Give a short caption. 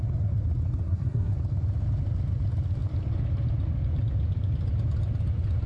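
Harley-Davidson motorcycle engine running steadily while riding on the highway: a constant low rumble at an even, loud level.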